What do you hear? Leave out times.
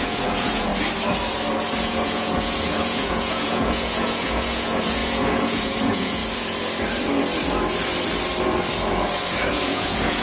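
Compressed-air spray gun with a U-Pol Raptor bedliner bottle screwed on, spraying the textured coating: a continuous hiss that dips briefly and often. A steady low hum runs underneath.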